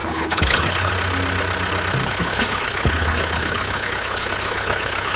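An engine idling steadily, starting about half a second in after a brief drop in sound.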